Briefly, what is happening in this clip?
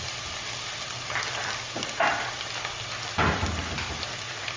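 Minced garlic sizzling and crackling in hot oil in a stainless steel pan as it toasts, with a wooden spatula stirring and scraping now and then.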